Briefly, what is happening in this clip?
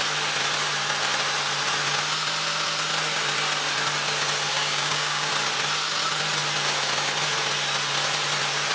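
Angle grinder with a wire wheel brush running steadily against a rusted steel hoe blade, scrubbing off rust: a continuous rough hiss over the steady hum of the motor.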